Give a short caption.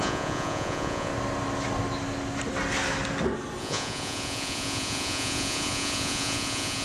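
A Haas VF-6 CNC vertical machining center running through a test program: a steady mechanical hum and whine, several sharp clunks of the carousel tool changer and axis moves, and two long hisses of air.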